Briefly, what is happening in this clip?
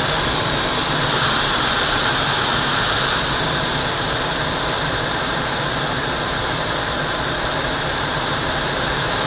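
Steady rush of air streaming over a Twin Astir glider in flight, heard inside the cockpit.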